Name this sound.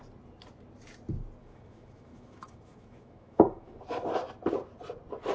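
trading cards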